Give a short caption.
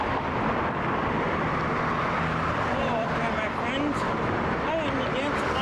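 Steady road traffic noise from cars on a busy city street.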